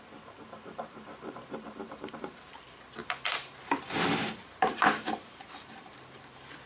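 Marker drawn in short strokes across an oak whiskey-stave pen blank. Then the blank is set down on a table-saw sled with a clatter, slid across it with a scrape of about a second, and knocked against the fence with a couple of sharp knocks, the loudest sounds here.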